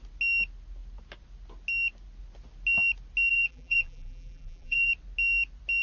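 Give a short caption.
BSIDE X1 multimeter's non-contact voltage detector, in sensitive mode, beeping to signal that it senses AC voltage. Short high-pitched beeps come in uneven groups.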